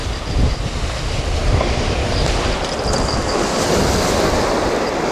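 Sea surf washing against a rocky shore, with a crosswind buffeting the microphone.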